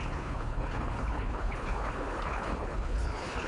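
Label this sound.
birds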